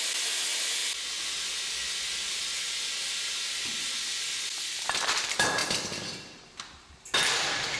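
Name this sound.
chain-reaction machine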